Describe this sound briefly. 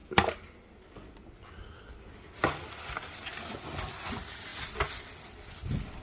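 Irregular clicks, taps and light knocks of handling as a disposable aluminium foil baking pan and the phone filming it are moved about.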